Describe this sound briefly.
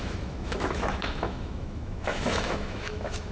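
Sheets of paper rustling and being handled in a few separate bursts, with small clicks, as a document is read through.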